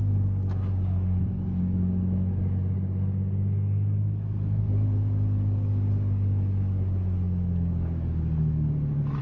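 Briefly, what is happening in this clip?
Nissan 350Z's 3.5-litre V6 heard from inside the cabin, revving up and falling back again and again during spirited driving.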